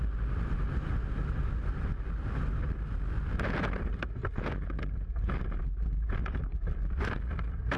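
Side-by-side UTV engine running, with wind buffeting the onboard microphone. From about three and a half seconds in, a run of sharp knocks and rattles comes as the vehicle is jolted violently.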